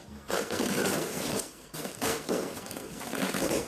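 Cardboard shipping box being torn open: cardboard and tape ripping and crackling in several loud, noisy bursts.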